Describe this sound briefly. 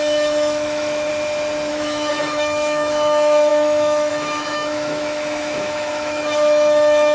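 CNC router spindle running at a steady high-pitched whine while its bit carves into a wooden board, the cutting noise swelling and easing as the tool moves along its path.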